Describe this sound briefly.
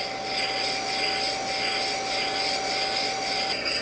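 A valve grinder's motor runs steadily.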